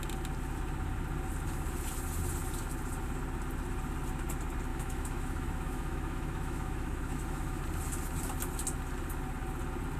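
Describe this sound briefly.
Fishing boat's inboard engine running steadily at an even idle, with an irregular faint crackle in the highs over it.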